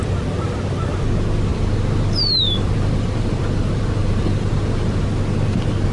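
A red-winged blackbird gives one short downslurred whistle about two and a half seconds in, over a steady low hum.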